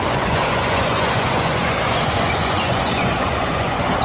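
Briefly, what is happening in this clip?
Water gushing from a pump's outlet pipe and splashing into a concrete tank: a steady rush of water.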